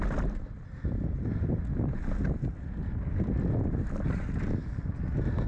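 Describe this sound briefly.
Mountain bike riding down a dry dirt singletrack: wind buffets the microphone over the rumble of the tyres on dirt and a fast, continuous rattle of the bike over rough ground.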